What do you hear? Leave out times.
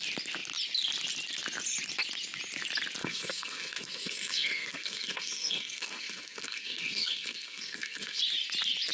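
Recorded birdsong: many small birds chirping and twittering in a dense, continuous chorus, with scattered light clicks.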